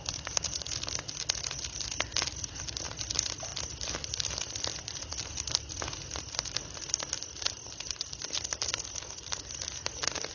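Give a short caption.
Pile of harvested rice straw burning fiercely, with a dense, continuous crackle over a steady low rumble.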